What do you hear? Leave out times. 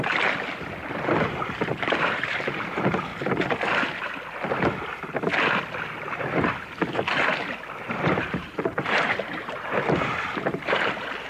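Sea Scouts whaler rowed fairly fast with three pairs of oars.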